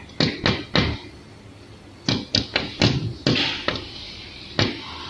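A bulbul pecking its beak against window glass: sharp taps, three in quick succession about half a second in, a quicker run of about six around two and a half to three and a half seconds in, and one more near the end.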